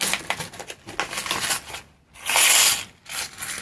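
Small clear plastic bag crinkling as it is handled and opened, in irregular rustles, with one louder burst about two and a half seconds in.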